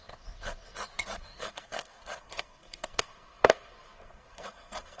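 Lemon being grated for zest on a tall metal grater: irregular rasping strokes, with one sharper knock about three and a half seconds in.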